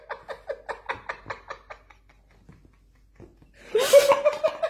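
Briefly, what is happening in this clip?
A person laughing hard: a long run of pulsing, high-pitched laughs that fade out.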